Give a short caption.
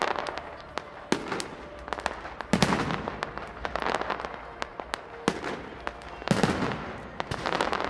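Large aerial fireworks display.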